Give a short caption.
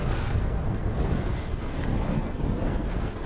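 Wind buffeting the microphone of a camera carried down a ski slope, a loud steady rumble.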